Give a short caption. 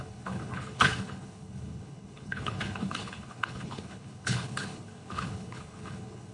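Computer keyboard typing in irregular runs of keystrokes, with a few sharper, louder key strikes, over a faint steady hum.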